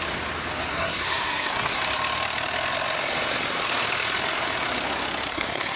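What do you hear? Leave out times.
Several diesel tractors, vintage and modern, driving slowly past one after another, their engines running steadily at low speed.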